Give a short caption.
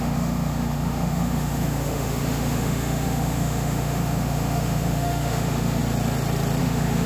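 Forest West portable bandsaw mill running as it saws a stringybark hardwood log, its engine giving a steady note.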